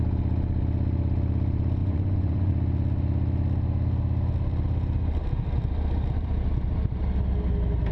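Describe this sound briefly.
V-twin cruiser motorcycle engine pulling away and accelerating up through the gears.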